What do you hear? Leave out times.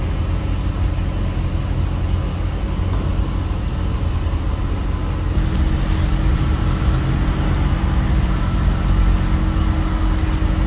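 Street traffic: a steady low rumble of road vehicles.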